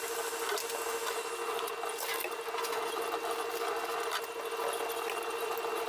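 Kitchen tap water running into a stainless steel sink while live land crabs are scrubbed by hand, with scattered hard clicks and knocks of crab shells against the sink and its wire rack, the sharpest about two and a half and four and a half seconds in. A steady hum runs underneath.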